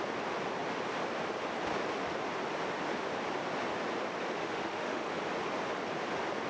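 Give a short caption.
Water pouring over a river weir: a loud, steady rush of churning white water.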